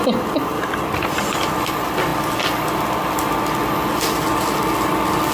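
Steady hum of a kitchen appliance's fan, with a low and a higher steady tone, and a few light clicks of a slotted metal spoon stirring frozen fried rice in a pan.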